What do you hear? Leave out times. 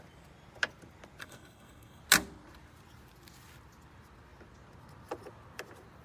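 Plastic clips, connectors and trim around a car's radiator and fan shroud being handled and pressed into place: a series of sharp clicks and knocks with handling rumble.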